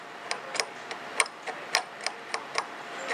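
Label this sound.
hand tool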